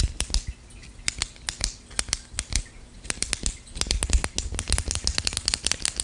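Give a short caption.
Close-miked ASMR tapping and clicking from a small black pen worked at the lips right in front of the microphone.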